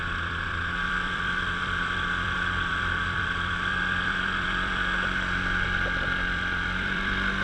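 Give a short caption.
Top 80 single-cylinder two-stroke paramotor engine and propeller running in flight, heard close from the frame.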